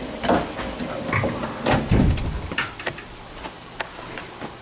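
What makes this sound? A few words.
knocks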